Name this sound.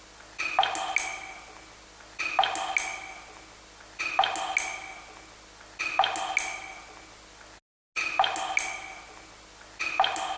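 dripping tap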